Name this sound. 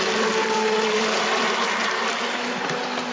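RC boat engine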